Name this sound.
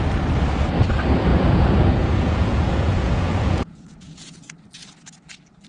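rushing noise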